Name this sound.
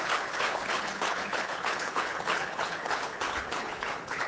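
applause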